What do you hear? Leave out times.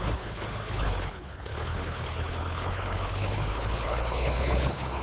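Sonalika DI 750 III tractor's diesel engine labouring under heavy load as it hauls a loaded trolley through soft sand, its level rising and falling.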